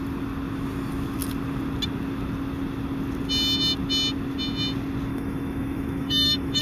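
Handheld metal-detecting pinpointer probed around a dig hole, giving short buzzing alert tones as it picks up metal: a few short buzzes about halfway through and a longer one near the end, over a steady low hum.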